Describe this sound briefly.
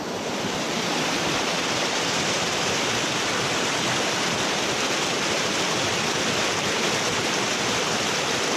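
Mountain creek rushing over boulders and cascades.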